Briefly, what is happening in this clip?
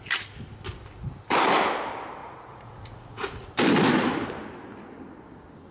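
Gunshots from a 7.5-inch-barrelled .50 Beowulf AR-style rifle.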